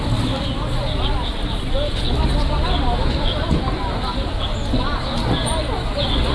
介壽澳口公園, Nangan Township - In the Park
Sitting Square Park, Traffic Sound
福建省, Mainland - Taiwan Border, 15 October 2014